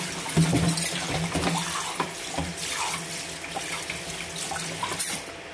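Kitchen tap running into a sink while drinking glasses are washed by hand, with sharp knocks of glass on glass or on the sink. The water stops shortly before the end, just after a last sharp knock.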